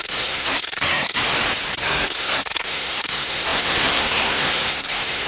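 Analogue TV/VHS static hiss: a dense, steady white noise that wavers slightly in level.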